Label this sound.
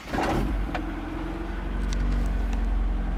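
car engine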